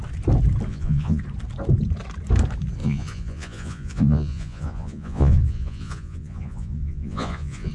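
Irregular knocks and thumps around a small open fishing boat as water slaps the hull and hooked baitfish are handled off a sabiki rig. The two loudest knocks come about three and a half and five seconds in.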